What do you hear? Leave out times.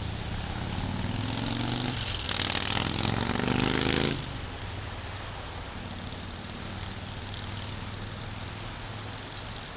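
Small brushed DC motor spinning a homemade truck's rear axle through spur gears and a bamboo driveshaft, giving a steady whir.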